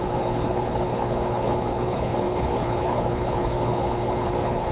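Honda Monkey 12V (A-Z50J) 49 cc single-cylinder four-stroke engine running at a steady cruising speed, with a steady hiss of wind and road noise under it.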